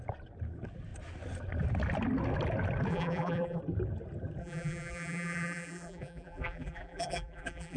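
A scuba diver breathing through a regulator, heard underwater: a loud rush of exhaled bubbles with a low rumble from about two seconds in, then a hissing inhalation through the regulator a little before the five-second mark. Small clicks and knocks run through it.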